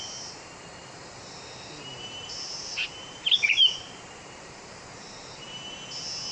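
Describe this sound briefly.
Sooty-headed bulbul (kutilang) calling as a decoy.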